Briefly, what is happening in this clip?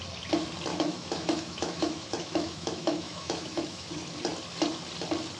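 Masala sizzling as it fries in oil in a metal pot.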